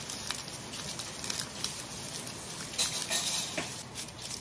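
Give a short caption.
Crinkling of black plastic gloves and wet squishing of skin as gloved hands rub down a raw whole pig, a steady run of small crackles.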